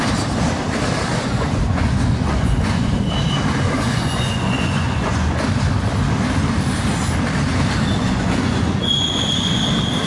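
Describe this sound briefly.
Freight train cars rolling past at speed: a loud, steady rumble of steel wheels on rail with clickety-clack over the joints.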